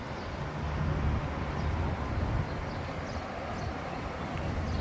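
Steady city street traffic noise: an even hiss of passing vehicles over a low engine rumble.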